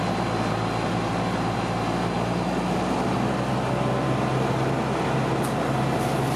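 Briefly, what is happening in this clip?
Fire engine's diesel engine running steadily while it pumps water to a hose, with a constant hiss over a low drone.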